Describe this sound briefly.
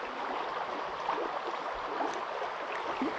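Creek water running, a steady even rush.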